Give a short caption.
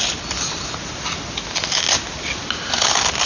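Carving knife cutting into a laminated plywood propeller blank.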